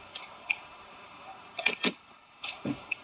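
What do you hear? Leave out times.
Computer mouse buttons clicking.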